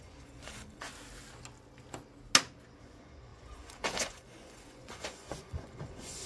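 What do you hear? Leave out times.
Scattered knocks, clicks and rattles of an Outsunny folding aluminium picnic table being handled, its metal frame and hinge latch clacking.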